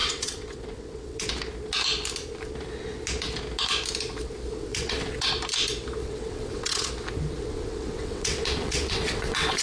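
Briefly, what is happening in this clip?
Torque wrench ratcheting and clicking on the valve body bolts of a 700R4 transmission as each is checked at 98 inch-pounds: short sharp metallic clicks in irregular clusters.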